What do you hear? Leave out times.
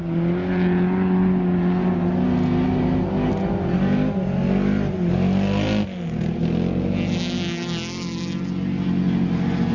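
Studded-tyre ice-racing car engine revving hard, its note rising and dropping several times as it accelerates, shifts and lifts off along the ice track.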